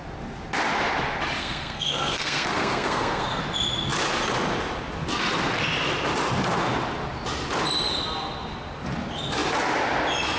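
A squash rally: the ball is struck by rackets and rebounds off the court walls in sharp, echoing hits at uneven intervals, about a dozen in all. Short high squeaks of shoes on the court floor come in several times.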